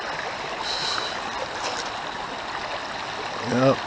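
Shallow river water running over a rocky bed, a steady rushing hiss. A brief vocal sound near the end.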